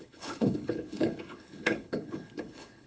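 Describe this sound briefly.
Irregular knocks, clunks and scrapes of metal as a replacement magnetic ride strut and coil spring assembly is worked up into its mount in the front wheel well.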